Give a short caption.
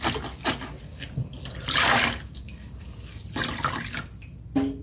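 Foam bath sponges soaked with Ajax cleaning paste, squeezed, wrung and dunked by hand in a sink of soapy water: wet squelching and splashing in irregular louder bursts.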